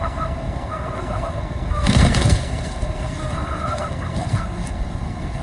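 A rooster flapping its wings in one brief burst of quick strokes about one and a half seconds in, over faint calls from the chickens.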